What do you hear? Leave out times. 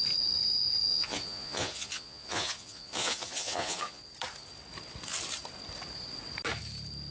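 Dry firewood being chopped into lengths.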